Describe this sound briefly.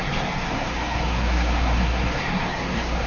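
Running sound of a JR West 221 series electric train.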